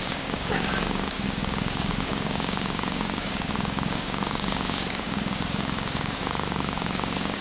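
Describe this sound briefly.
Persian cat purring steadily while being stroked, a low continuous rumble.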